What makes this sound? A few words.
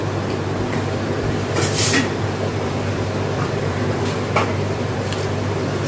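room tone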